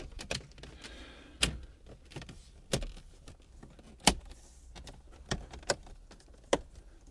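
Opel Astra J plastic centre-console trim panel being pressed into the dashboard by hand: a string of sharp plastic clicks and knocks as it is pushed and seated, the loudest about halfway through, with handling rustle between.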